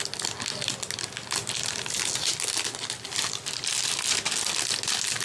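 Thin clear plastic bag crinkling and crackling as a TV remote control is worked out of it by hand, a dense run of small rustles that gets busier about four seconds in.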